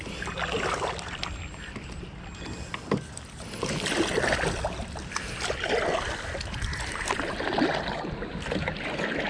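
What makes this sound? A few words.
kayak paddle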